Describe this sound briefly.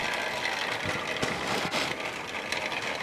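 Water drops from the nozzles of a Kelvin water dropper falling into water-filled foil pie tins in a steady, rapid patter, with a few sharper clicks. The sound of the drops shifts as the charge builds, and it goes back to normal each time the hanging foil rings touch and discharge.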